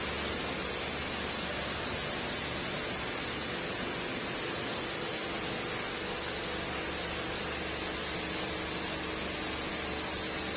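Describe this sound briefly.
Robowash 180 Eco Smart touchless car wash spraying water onto a car through its arch nozzles: a steady high hiss of spray over the hum of the pump.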